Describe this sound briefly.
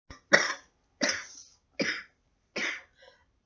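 A woman's repeated chesty coughs from a lung infection, unproductive: she cannot bring up the phlegm.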